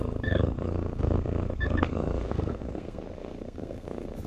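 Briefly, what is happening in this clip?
Kitten purring steadily close up, a low pulsing rumble.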